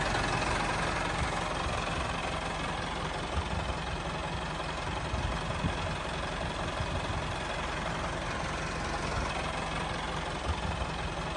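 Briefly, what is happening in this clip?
Homemade miniature tractor running steadily as it drives, an engine-like sound with a fast, irregular low pulsing that keeps an even level throughout.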